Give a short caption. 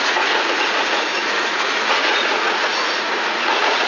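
Covered hopper cars of a potash freight train rolling past steadily, a continuous noise of steel wheels on rail with repeated clicks as the wheels pass over rail joints.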